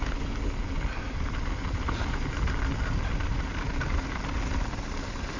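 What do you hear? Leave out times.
Mountain bike riding downhill on a dirt and loose-gravel trail: tyres rolling over stones and the bike rattling, under heavy wind noise on the camera's microphone. The noise is steady apart from a few brief dips.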